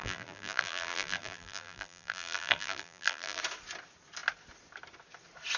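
Irregular clicking and scraping of an inspection camera's push cable being fed by hand into a drain line.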